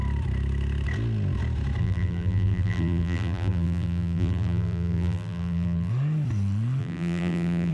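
Off-road race vehicle's engine idling steadily, then revved up and down in a string of throttle blips from about two and a half seconds in, then held at a steady higher pitch near the end.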